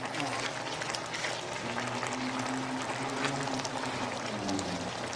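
Sarciado sauce of tomato, onion and egg simmering and sizzling in a nonstick wok around fried tilapia, with a steady crackle as a spatula stirs it.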